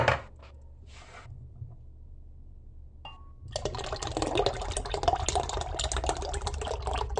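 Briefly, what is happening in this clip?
A spoon scraping and clicking against a metal can as sweetened condensed milk is emptied into a glass blender jar.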